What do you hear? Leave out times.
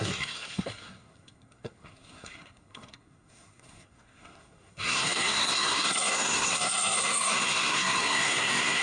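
Half-inch electric drill, not a hammer drill, boring into a concrete block foundation wall with a lengthened bit.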